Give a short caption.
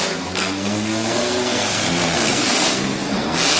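Several derby cars' engines revving up and down as they race on a dirt track, their pitches rising, falling and overlapping as the cars pass and slide through the turns.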